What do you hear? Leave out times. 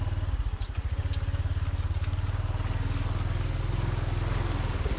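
Motorcycle engine running steadily at an even speed while riding, a constant low drone with a light rattle.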